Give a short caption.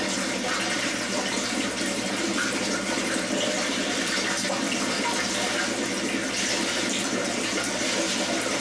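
Water running in a steady rush, from an aquarium water change.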